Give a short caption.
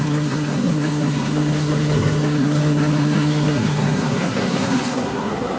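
Combine harvesters and tractors pulling grain trailers running during the wheat harvest, a steady heavy-diesel engine hum.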